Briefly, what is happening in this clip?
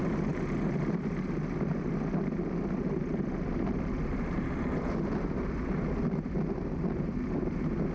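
Steady, loud rush of wind and road noise on a handlebar-mounted camera while riding along a busy road, with vehicle engine noise underneath.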